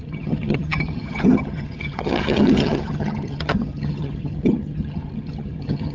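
Hooked catfish thrashing at the surface beside a boat's hull, splashing the water, with the biggest splash about two seconds in. A few sharp knocks come between the splashes.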